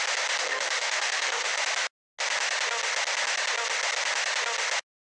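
Spirit box radio static: a loud, harsh hiss as the device sweeps rapidly through radio stations. It cuts out abruptly for a moment about one and a half seconds in, then stops suddenly near the end.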